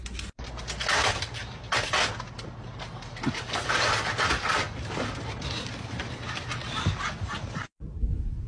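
Several bulldogs bursting out through a pet door onto a wooden deck: irregular clattering and scrabbling with a few sudden loud knocks.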